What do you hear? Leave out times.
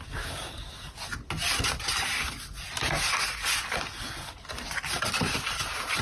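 Bone folder rubbing along the score lines of stiff cardstock to crease them, with the card rustling and scraping as the flaps are folded. A run of short, faint strokes.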